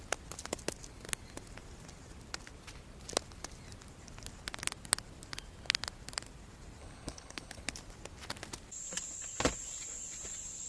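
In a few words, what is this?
insect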